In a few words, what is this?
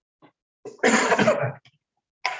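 cough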